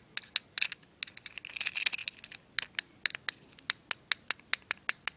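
Plastic fidget cube's buttons clicked over and over with the thumb: a steady run of sharp clicks, about four or five a second, with a short scratchy rubbing stretch about one and a half seconds in.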